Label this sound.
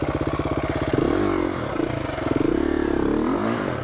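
motorcycle engine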